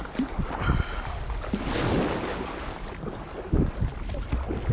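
Wind buffeting the microphone over choppy lake water that slaps and splashes against a sea kayak's hull, with uneven low thumps from the gusts.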